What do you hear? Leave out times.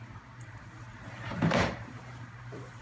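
Three sharp knocks, the last slightly longer and loudest, as the boxed bag in its cloth dust bag is handled and lifted out of a cardboard box, over a steady low hum.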